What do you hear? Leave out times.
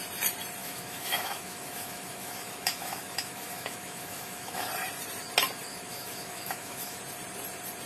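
Light, irregularly spaced clicks and taps of long metal aquascaping tweezers against stone and gravel in a dry tank.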